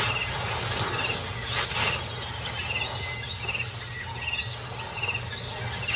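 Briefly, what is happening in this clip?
Hippos grunting and snorting over a steady low rumble.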